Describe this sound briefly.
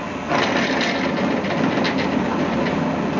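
Workshop power tools on metal in three cuts. First a small high-speed rotary tool works a steel dagger fitting held in a vise.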